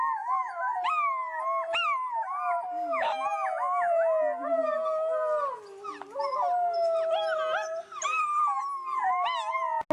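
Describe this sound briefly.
A litter of wolf pups howling together, several high voices overlapping and wavering up and down in quick glides.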